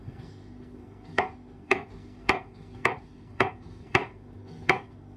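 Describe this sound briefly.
Chef's knife slicing button mushrooms on a hard cutting board.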